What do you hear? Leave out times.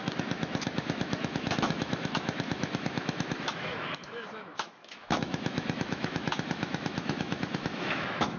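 Fully automatic gunfire.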